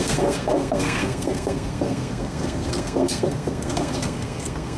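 Scattered light taps, scratches and rustles from a room of people writing with pens on post-it notes.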